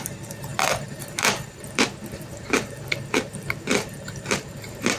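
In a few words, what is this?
chalk chewing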